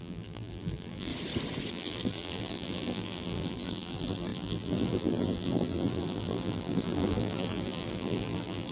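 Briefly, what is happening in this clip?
Sliced sweet potato and plantain sizzling in hot oil in a pan over a wood fire: a steady frying hiss.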